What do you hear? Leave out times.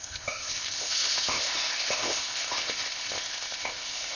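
Minced garlic frying in a stainless steel bowl over a wood fire.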